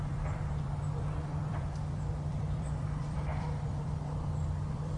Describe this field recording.
Река с легкой коркой льда, туман, звуки птиц и шорох камышей и капающий прямо из воздуха конденсат. На заднем плане разбирают завод.